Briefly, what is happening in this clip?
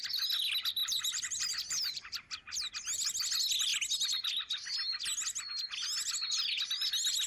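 Bird-trapping lure recording of many small songbirds calling at once, layered together: a dense, continuous mix of rapid high trills and chirps with repeated falling whistled notes.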